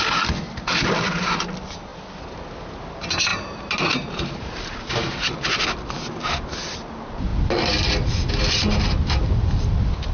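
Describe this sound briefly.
Stainless steel flue pipe being handled and its sections pushed together: repeated scraping and rubbing strokes with a few sharp clicks.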